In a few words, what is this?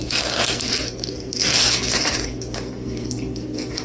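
wrapping paper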